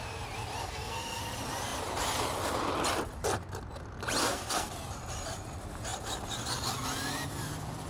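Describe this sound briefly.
Outdoor traffic ambience over a steady low hum.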